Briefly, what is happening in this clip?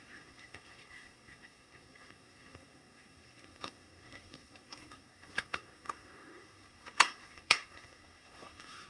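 Clear plastic Blu-ray case and its paper cover sleeve being handled.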